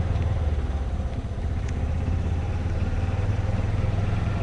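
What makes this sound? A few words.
golf cart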